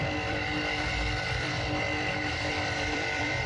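An engine or motor running steadily, a constant hum with several held tones over a noisy background.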